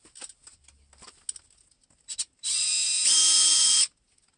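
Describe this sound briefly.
DeWalt cordless drill backing out the screws of an old ceiling light's mounting plate. It runs in four bursts of steady motor whine.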